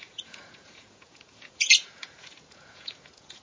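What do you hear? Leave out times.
Brass projection door stop being unscrewed by hand from its threaded base: faint scattered clicks and scratchy ticks of metal threads and fingers on brass.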